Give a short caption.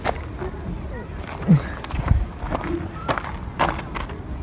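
Footsteps on gravelly ground and light knocks around a sheet-metal pigeon coop.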